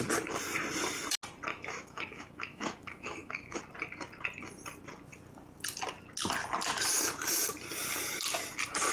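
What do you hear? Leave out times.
Close-miked chewing and biting of sauced fried chicken: a drumstick's crispy batter crunching in short bursts, with quieter pauses between mouthfuls.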